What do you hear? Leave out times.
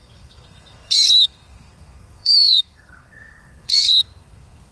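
Male Eurasian siskin calling over and over.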